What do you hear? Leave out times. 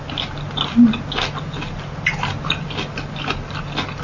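A person chewing a mouthful of stir-fried yard long beans and pork.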